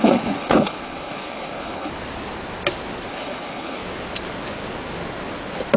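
Knocks and clatter from a wooden toilet seat and lid being handled on a plywood compost-toilet box: a burst of knocks about half a second in, a few faint clicks, then another sharp knock near the end as the seat is raised.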